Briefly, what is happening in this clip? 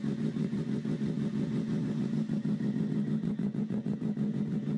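A brief click.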